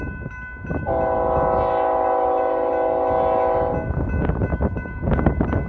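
Locomotive air horn sounding one long blast of about three seconds, a chord of several notes, starting about a second in. Under it, the crossing's warning bell rings with steady strikes over a low rumble.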